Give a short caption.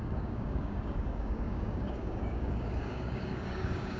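City street traffic: motor vehicles running past in a steady, low noise.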